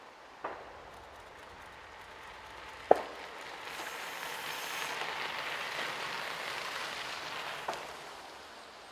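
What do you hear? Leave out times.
Bicycles passing on a gravel road.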